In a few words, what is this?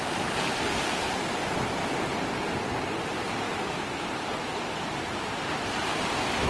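waves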